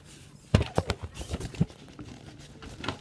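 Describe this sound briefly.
Handling noise from a phone camera being moved.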